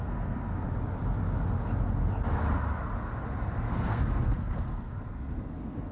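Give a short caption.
A car driving along a road.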